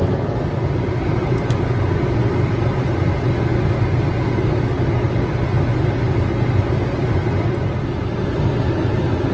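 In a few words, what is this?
machine hum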